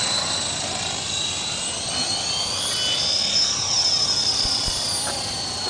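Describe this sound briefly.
Align T-Rex 450 electric RC helicopter in flight: a steady high whine from its motor and gears over the rotor hum, running at a low head speed on a fixed-pitch setup.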